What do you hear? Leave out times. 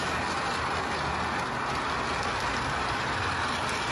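Electric toy train running steadily around its track.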